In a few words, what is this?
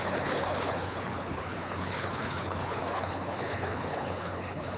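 port ambience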